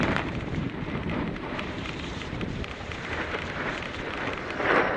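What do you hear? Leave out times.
Wind rushing over the microphone of a skier's action camera during a fast downhill run, with the hiss of skis on packed snow underneath.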